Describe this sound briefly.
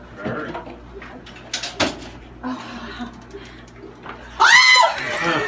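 A few light knocks.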